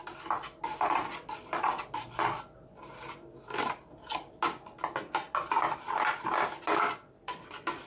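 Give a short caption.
Metal spoon scraping and clinking against a stainless steel conical sieve as wet beetroot juice pulp is pressed through the mesh, in quick irregular strokes.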